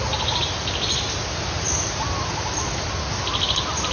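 Outdoor ambience: small birds chirping, with short rapid trills twice and brief high chirps in between, over a steady low rumbling background noise.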